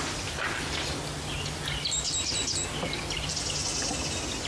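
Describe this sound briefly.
Wild birds calling, faint: scattered short high-pitched chirps and quick trills.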